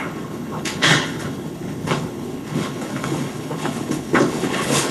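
Handling noises from a person moving at a desk: a short rustle at the start, a sharp knock or click about half a second in, and two more brief rustles near the end.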